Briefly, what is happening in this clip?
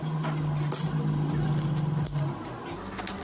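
Clear plastic dome lids pressed and clicked onto plastic drink cups, with a few sharp plastic clicks and taps over a steady low hum.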